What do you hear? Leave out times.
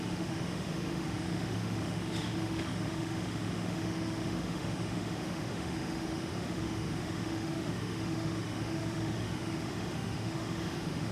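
Boeing 747-400's General Electric CF6-80C2 turbofans running at low taxi thrust, heard inside the cabin over the wing: a steady hum with a few low, even tones over a constant rushing hiss.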